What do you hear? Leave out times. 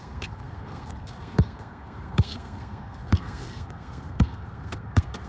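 A Wilson basketball bouncing on a concrete court.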